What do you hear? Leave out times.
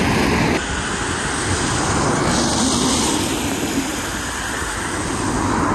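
Outdoor wind noise on the microphone mixed with road traffic.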